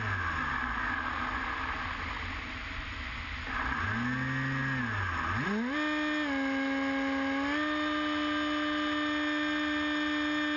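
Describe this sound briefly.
Electric motor and propeller of a Hawk Sky RC plane, heard from the onboard camera over the rush of wind.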